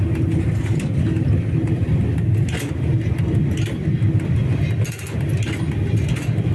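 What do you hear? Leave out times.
VL10 electric locomotive heard from its cab while running: a steady low rumbling drone with a held hum, broken by a few sharp clicks and knocks.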